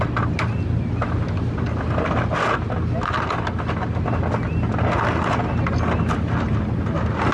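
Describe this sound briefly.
Irregular knocks, clinks and scrapes of metal tools and chain-link wire as an old fence post cemented into brick is worked loose.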